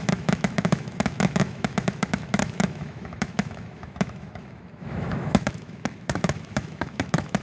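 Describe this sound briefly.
Fireworks finale: a dense, rapid barrage of bangs and crackles from aerial shells and ground fountains.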